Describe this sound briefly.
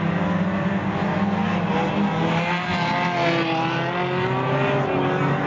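Several hot rod race cars' engines running hard around a shale oval, their pitch rising and falling as they lap.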